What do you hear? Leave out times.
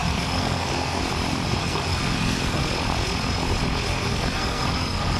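A de Havilland Canada DHC-6 Twin Otter's two Pratt & Whitney PT6A turboprop engines running at taxi power: a steady propeller drone with a high, even turbine whine over it.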